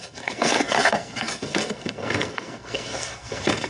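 Boxes and packaging being handled and rummaged through: a scatter of short rustles, light knocks and clicks.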